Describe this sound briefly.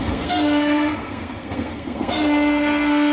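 Indian Railways locomotive horn heard from inside the cab.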